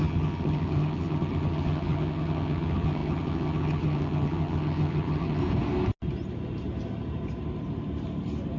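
Car ferry's engines running with a steady low drone on the open upper deck, with wind buffeting the microphone. After a brief dropout about six seconds in, the drone goes on quieter and steadier.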